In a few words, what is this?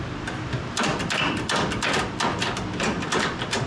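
transmission work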